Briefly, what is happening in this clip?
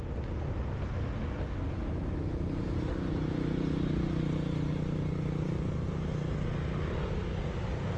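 Road traffic going by.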